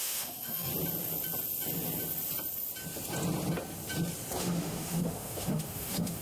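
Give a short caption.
Narrow-gauge steam locomotive and carriages of the Puffing Billy railway moving slowly past. First the carriage wheels rumble on the rails.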